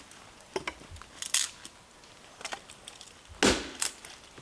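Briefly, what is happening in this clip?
Hatchet splitting dry wood into kindling: a dozen or so sharp chopping strikes at irregular intervals, with lighter knocks of split pieces between them.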